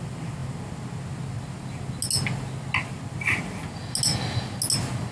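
Computer mouse clicking about five times, some clicks in quick pairs, starting about two seconds in after a near-silent stretch.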